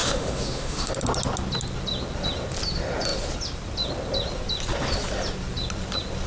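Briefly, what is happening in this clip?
A small bird chirping over and over in short, high, downward-sliding calls.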